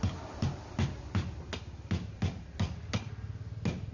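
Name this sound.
knocking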